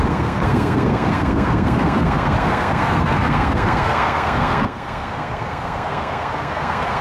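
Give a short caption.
Wind rumbling on the microphone over a steady outdoor hiss, with no speech.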